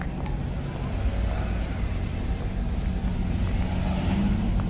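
City street traffic: a car passes close by, its tyre and engine noise swelling and fading, over a steady low rumble.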